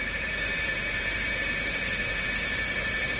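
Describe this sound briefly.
McDonnell Douglas F-4E Phantom II's twin General Electric J79 turbojets running steadily on the ground, a constant high whine over an even rush with no change in pitch.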